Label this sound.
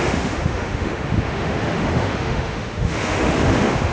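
ocean waves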